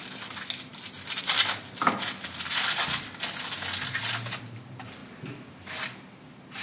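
Small packaging wrapper crinkling and tearing as it is pulled open by hand: an irregular rustling crackle, busiest in the middle, with two short bursts near the end.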